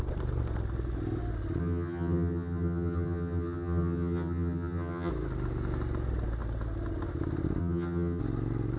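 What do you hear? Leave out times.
Honda NC700's 670 cc parallel-twin engine running at low revs under a rider on a rough dirt track, its pitch rising and falling gently with the throttle. Clatter from the tyres and bike over the loose gravel runs along with it.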